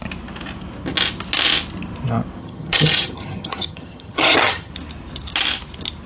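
Small metal screws and the flash head's plastic ring and glass disc clicking and clinking while being handled and taken apart on a wooden tabletop: about five sharp clicks at irregular intervals.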